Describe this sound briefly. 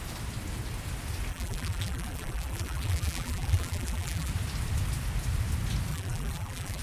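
Steady rain falling, with many individual drops ticking close to the microphones and a low rumble underneath.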